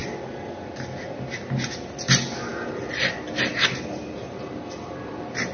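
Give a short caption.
Pencil sketching on cotton watercolour paper: about ten short, faint strokes, spaced apart, as lines are drawn.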